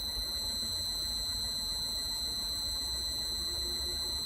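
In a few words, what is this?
electric motor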